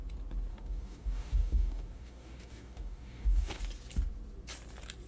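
A stack of trading cards being handled and sorted in the hands: a few faint slides and soft taps.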